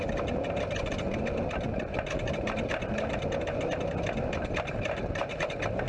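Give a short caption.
Off-road race vehicle's engine heard loud inside the cockpit, running hard with its pitch rising and falling as the throttle changes. Frequent knocks and rattles from the vehicle running over a rough dirt track.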